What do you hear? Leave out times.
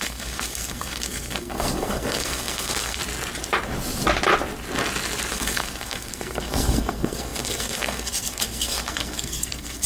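Blocks of dyed gym chalk being crushed, giving irregular crunches and crackles with soft crumbling between them.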